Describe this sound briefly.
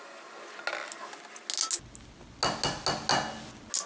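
Irregular clinks, taps and rustles of kitchen utensils and containers as baking ingredients are measured out: a metal spoon against a tin, a measuring cup, bottles and a glass mixing bowl.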